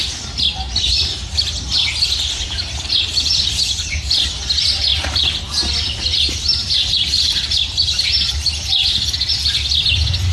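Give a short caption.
Many small birds chirping and twittering steadily, a dense, continuous chorus of rapid high chirps, over a low steady hum.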